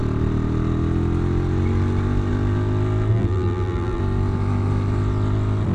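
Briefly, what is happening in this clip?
Honda Tiger single-cylinder motorcycle engine running through a CJDW aftermarket racing muffler while riding.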